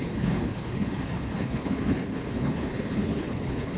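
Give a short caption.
Electric multiple-unit suburban local train running past on the track: a steady rumble of wheels on rails.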